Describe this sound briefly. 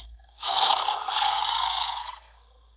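A recorded tiger roar played from an animal sound board book's button panel: two long, rough roars, one after the other.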